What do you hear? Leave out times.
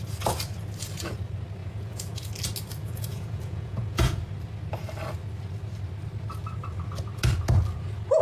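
Scattered knocks and taps of kitchen prep at a cutting board, over a steady low hum.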